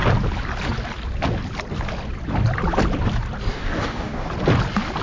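Kayak paddle strokes splashing in choppy sea water, with wind rumbling on the microphone.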